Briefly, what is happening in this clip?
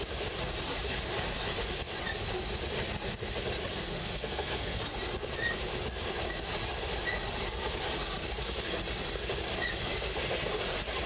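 Coal hopper cars of a freight train rolling past: a loud, steady rumble and clatter of steel wheels on the rail.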